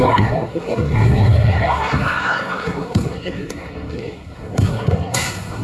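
A football struck hard by a kick, a sharp thud right at the start, then two more ball impacts a little after three seconds and near five seconds, with players shouting in between.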